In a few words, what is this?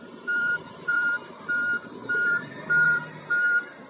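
reversing alarm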